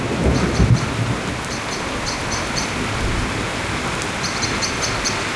The first spring storm. The sound of rain, birds singing, thunder. April 2020.